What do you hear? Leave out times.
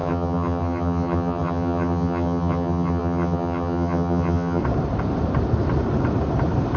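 Big rig's diesel engine and road noise heard from inside the cab while cruising at highway speed.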